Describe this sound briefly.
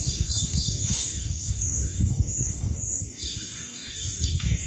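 A steady high insect drone runs throughout.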